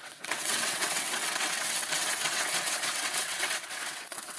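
A dense rattle of many small hard pieces being shaken together for about four seconds, easing off near the end, as the pieces for a letter draw are mixed.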